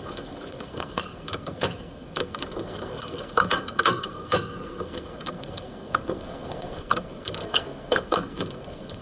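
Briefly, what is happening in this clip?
Irregular small clicks and taps of hand work at a variable frequency drive's terminal block, a small screwdriver working in the screw terminals.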